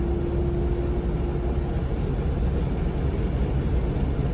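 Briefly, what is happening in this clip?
Car engine and tyre noise at speed, heard from inside the cabin: a steady low rumble throughout.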